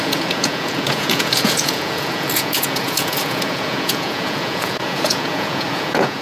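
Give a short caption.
Hands handling an iPhone 5C's retail box and its plastic packaging: scattered light taps, clicks and scrapes of cardboard and plastic.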